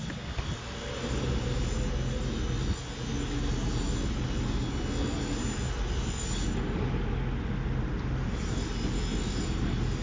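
A steady, loud low rumble of noise, with a faint high hum over it.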